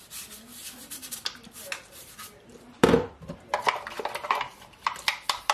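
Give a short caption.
Toothbrush scrubbing plastic rabbit feeders in a stainless steel sink: runs of quick rubbing strokes, with two louder knocks of plastic against the sink.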